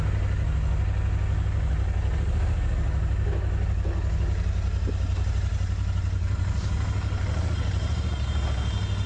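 Royal Enfield Interceptor 650's parallel-twin engine idling steadily.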